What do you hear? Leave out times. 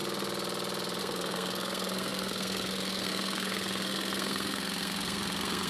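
Stuart Models single-cylinder oscillating engine running fast on compressed air.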